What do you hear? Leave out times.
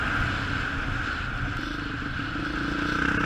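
Dirt bike engine running on the move, its pitch rising and falling with the throttle.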